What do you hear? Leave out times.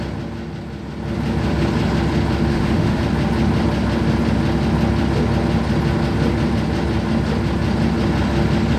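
Heavy diesel engine of a construction machine running steadily with a constant droning hum. The engine is heard close by, as from the machine's cab.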